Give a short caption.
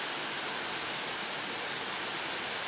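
Heavy rain pouring steadily onto leafy trees and a paved yard covered in standing water: a dense, even hiss with no let-up.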